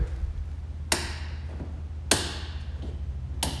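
Aircraft strobe lights ticking as they fire: three sharp ticks about a second and a quarter apart, over a low steady hum.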